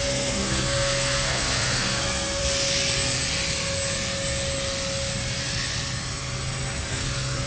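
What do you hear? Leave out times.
Align T-Rex 250 electric RC helicopter in flight: a steady whine from its motor and rotors, with a hiss that swells and fades.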